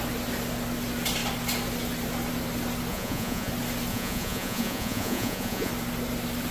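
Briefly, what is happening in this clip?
Steady electric hum and watery rushing of aquarium pumps and filters running.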